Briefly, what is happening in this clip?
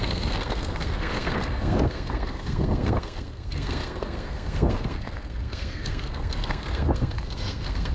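Wind rushing over the camera's microphone while a mountain bike is ridden fast along a dry dirt trail, with frequent knocks and rattles from the bike going over bumps.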